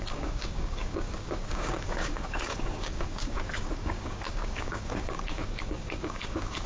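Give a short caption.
Close-miked eating sounds of a person biting and chewing noodles: a steady run of small wet mouth clicks.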